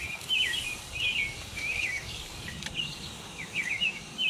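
Birds chirping: a run of short, quick chirps repeated every half second or so, with a single sharp click a little under three seconds in.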